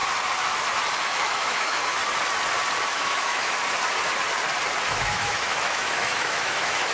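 Large concert audience cheering and applauding in a steady, dense wash of noise. A brief low note sounds beneath it about four and a half seconds in.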